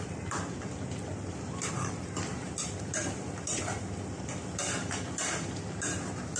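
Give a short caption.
A metal spoon stirs chicken pieces in a nonstick pot, making irregular scrapes and clinks against the pot, over a steady hiss of the chicken frying.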